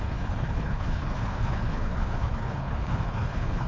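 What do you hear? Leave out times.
Steady low rumble of slow street traffic, cars' engines and tyres on the road.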